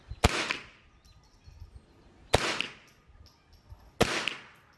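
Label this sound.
rifle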